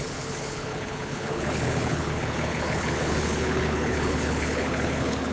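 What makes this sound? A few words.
vehicle engine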